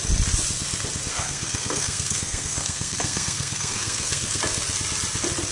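Wooden spatula stirring and scraping cubes of idli with onion masala around a nonstick frying pan while the food sizzles steadily in oil, with a few light knocks of the spatula on the pan and a dull thump about half a second in.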